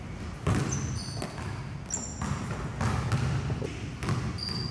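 A basketball dribbled on a gym floor, several sharp bounces at an uneven pace, with brief high-pitched squeaks of sneakers on the floor.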